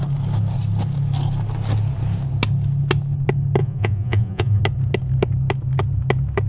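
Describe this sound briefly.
A bladed hand tool chopping rapidly at a tree trunk, hacking off bark to blaze the tree.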